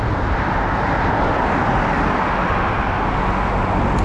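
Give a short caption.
Road traffic heard from a moving bicycle: cars passing, over a steady rumble of tyre and wind noise, with a few sharp clicks along the way.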